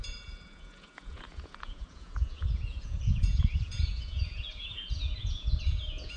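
Cowbells on grazing cattle clanking a few times and ringing on, then a songbird singing a fast run of falling chirps from about two seconds in, over a low rumbling noise.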